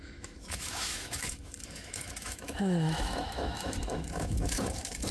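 Plastic sleeve of a rolled diamond-painting canvas crinkling and rustling as it is handled and pressed flat, with scattered small clicks. About three seconds in, a dog gives a short grumbling groan that falls in pitch.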